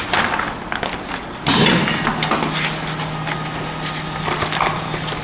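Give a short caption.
Plastic workpieces clicking and knocking on a parts-sorting station's chutes and bins.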